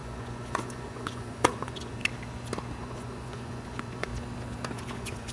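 Tennis rally: a series of sharp pops from rackets striking the ball and from the ball bouncing, the loudest a little under one and a half seconds in, over a steady low hum.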